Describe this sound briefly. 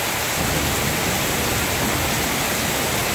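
Heavy tropical rain pouring down onto paving and foliage.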